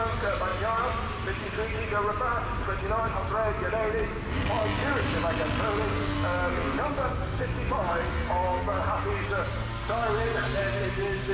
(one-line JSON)
{"title": "Silverstone Circuit, Towcester, UK - british motorcycle grand prix 2019 ... moto grand prix ... fp3 contd ...", "date": "2019-08-24 10:35:00", "description": "british motorcycle grand prix 2019 ... moto grand prix ... free practice four contd ... maggotts ... lavaliers clipped to bag ... background noise ...", "latitude": "52.07", "longitude": "-1.01", "altitude": "156", "timezone": "Europe/London"}